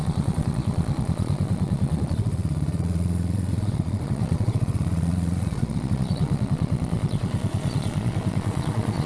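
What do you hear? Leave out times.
Honda Rebel 500's parallel-twin engine running at low speed in stop-and-go city traffic, its note shifting a few times as the throttle changes.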